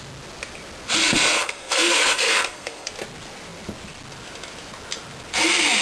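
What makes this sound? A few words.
power screwdriver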